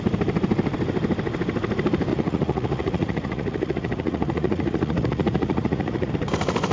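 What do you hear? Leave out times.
CH-46 Sea Knight tandem-rotor helicopters running on the ground, their rotors turning with a fast, heavy chop.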